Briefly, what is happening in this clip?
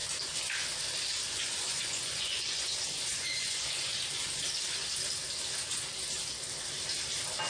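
Yuca-dough fritters (nuégados) frying in hot oil in a pan: a steady sizzle with scattered small crackles.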